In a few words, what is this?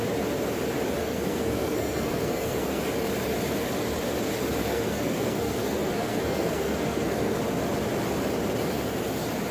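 car wash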